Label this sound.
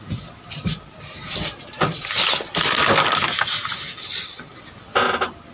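paper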